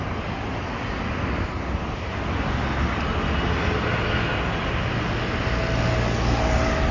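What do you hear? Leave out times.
Road traffic: cars and motorcycles passing, a steady mix of engine hum and tyre noise.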